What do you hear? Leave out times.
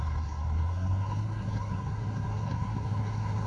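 JCB backhoe loader's diesel engine running steadily while digging and loading soil.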